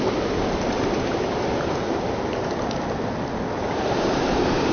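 Steady rush of flowing river water, rising a little near the end.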